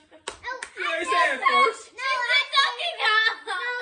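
A family laughing hard, with children's high-pitched laughter among it, and a few sharp hand claps in the first second.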